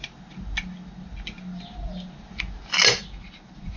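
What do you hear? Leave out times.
Hand tools and small metal parts being handled on a workbench: scattered light clicks and clinks, with a few sharper metallic knocks.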